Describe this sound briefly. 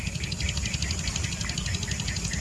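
Steady low wind rumble on the microphone.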